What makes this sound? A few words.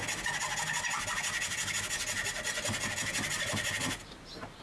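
hacksaw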